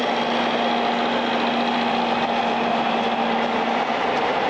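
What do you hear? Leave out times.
Simulated diesel truck engine running steadily, played through the small speaker of a radio-controlled scale truck's sound module.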